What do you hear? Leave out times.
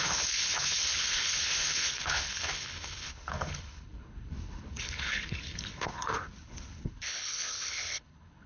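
Food sizzling and being stirred in a frying pan, heard in short cut-together clips.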